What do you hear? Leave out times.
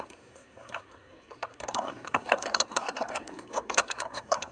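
Ratchet spanner tightening the nuts on the wall bolts that hold the hot water tank.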